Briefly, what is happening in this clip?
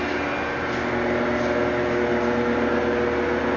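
P&H WP12 welding positioner's electric drive motors and gearing running under pendant control, a steady mechanical hum with several held tones.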